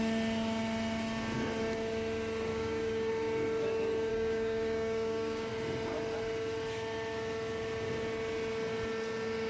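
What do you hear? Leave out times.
Hydraulic cardboard baler's electric motor and hydraulic pump running, a steady pitched hum that does not change in pitch.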